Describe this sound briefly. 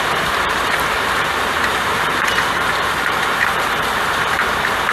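Steady rain falling on a window pane, an even hiss with a handful of sharper drop ticks scattered through it.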